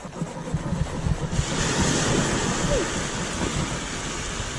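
Surf washing up on the beach: a rushing hiss that swells suddenly about one and a half seconds in and slowly fades. Under it, a low rumble of wind on the microphone.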